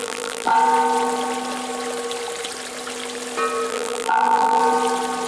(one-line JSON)
{"title": "Utena, Lithuania - zen meditation bell", "date": "2016-05-13 08:00:00", "description": "zen meditation bell", "latitude": "55.51", "longitude": "25.63", "altitude": "118", "timezone": "Europe/Vilnius"}